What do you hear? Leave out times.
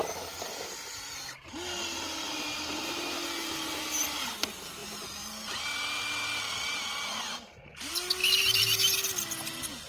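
Small electric motors and gearboxes of a Huina radio-controlled excavator whining in short runs as the boom, arm and bucket move, each run rising and falling in pitch.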